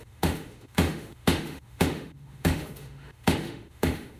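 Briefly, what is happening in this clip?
Boxing gloves punching a hanging heavy bag.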